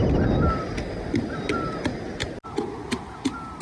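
A quick, regular series of faint sharp ticks, about three a second, each with a short falling chirp, over a faint hiss that dies away about a second in.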